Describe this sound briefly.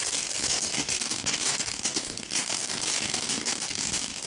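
Ground firework fountain burning, a steady hiss thick with rapid crackling, and a few sharper pops standing out.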